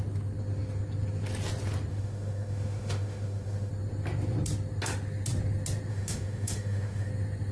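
Gas stove spark igniter clicking about two or three times a second for a few seconds, lighting the burner under the pot, over a steady low hum.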